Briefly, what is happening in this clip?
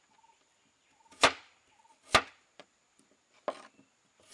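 Water sloshing and trickling as peeled potatoes are washed by hand in a clay pot of water.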